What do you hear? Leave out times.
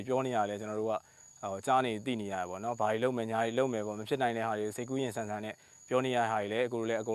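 A man talking in Burmese in phrases with short pauses, over a steady high-pitched insect drone from the vegetation around him.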